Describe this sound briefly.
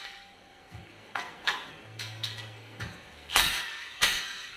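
Metal knocks and clinks of a wrench and steel parts being handled while a tree shaker is assembled: a string of sharp separate knocks.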